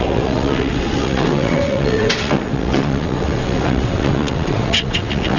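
New York City subway train standing at a station: a steady low rumble, with a quick run of sharp clicks near the end.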